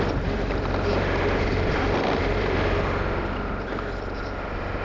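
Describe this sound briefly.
A heavy vehicle's engine running, its pitch wavering up and down, with scattered knocks and clatter.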